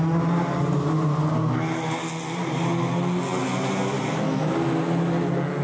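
Engines of small saloon racing cars running as the cars pass through a corner one after another, the engine notes holding steady and shifting in pitch. The sound changes abruptly near the end.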